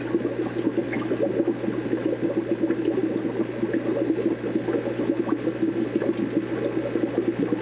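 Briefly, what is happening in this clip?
Steady churning and bubbling of aquarium water from the tank's filtration, with a constant low hum beneath it and scattered faint small ticks.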